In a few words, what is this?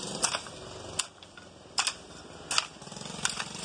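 hoe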